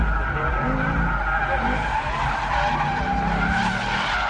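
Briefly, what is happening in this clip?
Chevrolet Camaro engine revving hard while its tyres squeal and skid under wheelspin.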